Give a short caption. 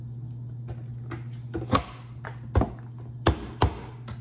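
Irregular knocks and clicks of a knife and kitchen utensils on a cutting surface while cutting mango.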